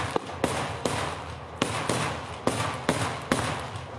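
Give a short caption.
Daytime aerial fireworks: a few separate loud shell bursts, each with a long echoing tail.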